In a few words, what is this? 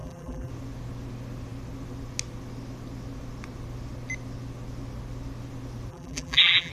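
pink noise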